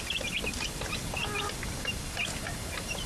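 Young native chickens peeping and chirping over and over while they feed, with scattered light taps of beaks pecking at plastic trough feeders. A single fuller cluck comes about halfway through.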